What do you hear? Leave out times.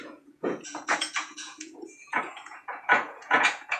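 Irregular metallic clinks and taps of hand tools and small metal parts being handled at a workbench, some knocks ringing briefly.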